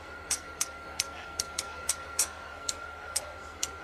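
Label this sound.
freight train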